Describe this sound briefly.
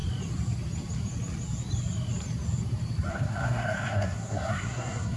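A steady low rumble under repeated high chirps and short falling whistles.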